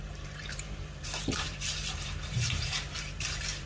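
Flattened rice (poha) being washed by hand in a bowl of water: faint, irregular sloshing and splashing, several small strokes a second, starting about a second in.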